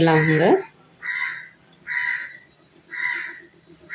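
A crow cawing, three short harsh caws about a second apart, after a woman's speech ends near the start.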